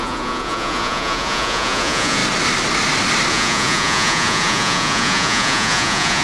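Shinkansen bullet train going by: a steady rushing noise that grows a little louder about one and a half seconds in.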